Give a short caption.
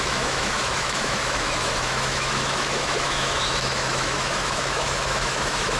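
Small river running over a shallow riffle: a steady rush of turbulent water.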